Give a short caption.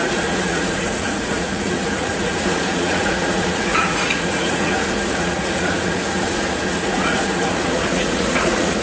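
Pork sizzling steadily on a tabletop barbecue grill, with a few brief eating and utensil noises.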